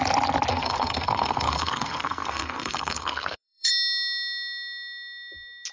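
Liquid pouring, with a faint pitch that rises slightly as it goes, stopping abruptly about three and a half seconds in. A bright bell-like ding follows and rings out, fading over about two seconds.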